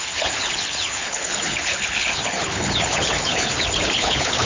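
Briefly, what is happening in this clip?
Baby macaque whistling.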